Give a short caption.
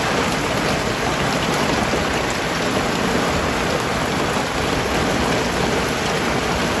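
Steady rain falling, a continuous even hiss with no break.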